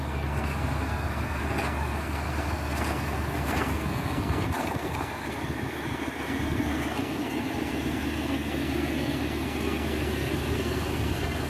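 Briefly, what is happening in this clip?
Caterpillar 120K motor grader's six-cylinder diesel engine running steadily under load, slowly growing louder as it comes closer.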